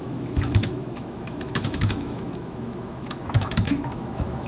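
Typing on a laptop keyboard: short runs of key clicks in several bursts, with pauses between them.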